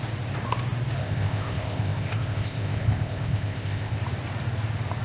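Metal spatula stirring luffa chunks in a metal wok, with scattered light clicks and scrapes against the pan, over a faint sizzle of the cooking liquid and a steady low hum.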